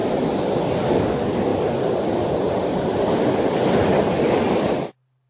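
Ocean surf breaking on a beach, a steady rushing wash of waves with wind, that cuts off abruptly about five seconds in.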